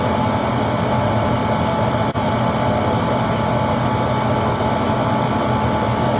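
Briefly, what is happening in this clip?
Steady room noise.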